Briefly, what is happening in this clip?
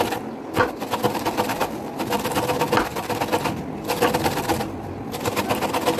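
Food being grated on a flat metal hand grater: a long run of quick, repeated scraping strokes.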